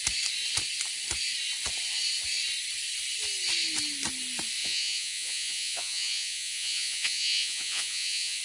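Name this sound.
outdoor ambience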